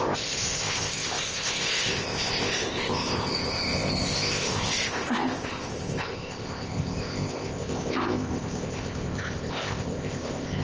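Steady hiss and running noise of factory machinery on a silicone-molding floor, with a brief knock now and then.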